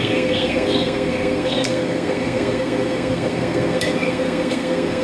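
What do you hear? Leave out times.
Metal spoon clinking against a ceramic bowl.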